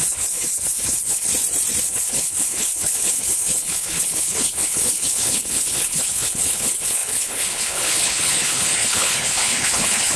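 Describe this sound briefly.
High-pressure washer jet hitting a muddy truck's body panels and tyre: a steady, loud hiss of spray with water spattering.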